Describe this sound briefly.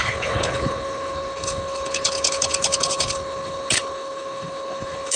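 Stick (manual metal arc) welding at 120 amps on a steel frame corner: after a few sharp clicks.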